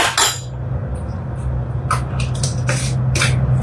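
A measuring spoon and spice jar clinking as spice is measured out: two sharp clinks near the start, then a few lighter taps in the second half. A steady low hum runs underneath.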